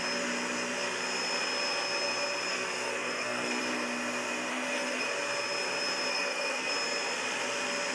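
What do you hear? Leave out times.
Dyson DC65 Ball Animal bagless upright vacuum cleaner, fitted with a Panasonic blower motor, running continuously while it is pushed back and forth over carpet: a steady rush of air with a high whine on top.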